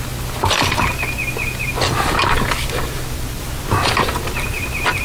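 Metal antenna tubing clinking and knocking as sections are handled, a few sharp clinks, several in close pairs. A faint, high chirping trill comes twice.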